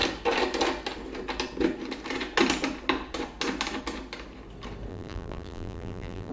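Light, irregular clicks and ticks of speaker cable being fitted into speaker terminals, bare wire ends handled and pushed into the amplifier's binding posts and the subwoofer's speaker-level inputs. The clicking stops about four seconds in, leaving faint room tone.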